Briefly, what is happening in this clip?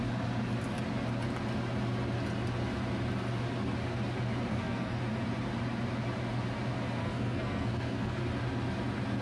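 A steady mechanical hum over an even hiss, unchanging throughout.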